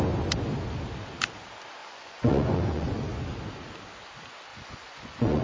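Deep, booming rumbles of unknown origin, three in a row about three seconds apart, each starting suddenly and fading away over about two seconds.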